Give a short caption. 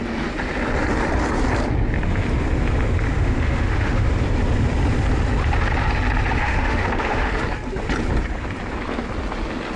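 Mountain bike riding fast down a dirt and gravel trail: wind buffeting the camera's microphone over tyres rolling on gravel, with a few sharp knocks from the bike over bumps.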